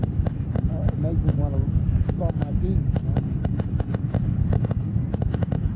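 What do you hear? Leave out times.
Aerial fireworks display: shells bursting in a continuous run of bangs and crackles, with people's voices in the background now and then.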